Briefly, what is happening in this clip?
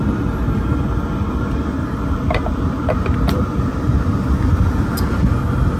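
Steady low rumble of outdoor background noise.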